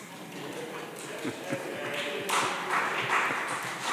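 Audience in a large chamber applauding: scattered claps build up and swell into full applause about two and a half seconds in, with some voices murmuring beneath.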